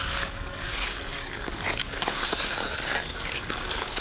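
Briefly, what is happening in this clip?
Ice skate blades scraping and carving on outdoor rink ice, with a few sharp clacks of a hockey stick on the puck.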